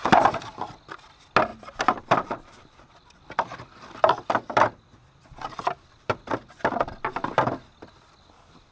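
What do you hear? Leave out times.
Bamboo poles knock and clatter against each other as they are picked up and laid down.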